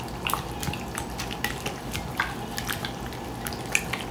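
Raw chicken strips squished and turned by a black rubber-gloved hand in a wet marinade in a bowl: irregular wet squelches and small clicks.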